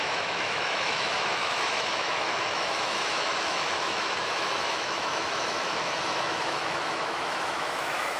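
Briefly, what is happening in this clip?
Jet engines of an Airbus A320-214 (CFM56-5B turbofans) running at taxi idle.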